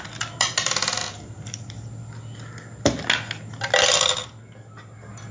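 Small screwdriver backing a screw out of the plastic battery-compartment cover of a toy RC car, with light clicks and a brief rattle about half a second in. A little over three and a half seconds in comes a short, loud metallic clatter, as of the small screw dropping onto the tabletop while the plastic cover comes off.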